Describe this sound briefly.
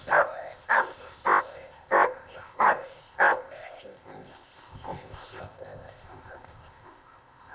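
A black German Shepherd barking hard on its lead at a man playing a trespasser: the dog is being 'switched on' to guard and threaten in a security-dog drill.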